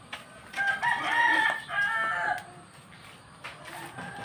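A rooster crowing once, a call of about two seconds starting about half a second in, with a short break partway through. A brief knock comes just before it.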